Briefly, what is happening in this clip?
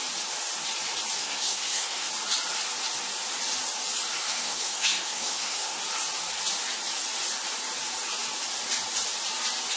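Shower running: a steady hiss of water spray, broken now and then by brief sharper splashes of droplets.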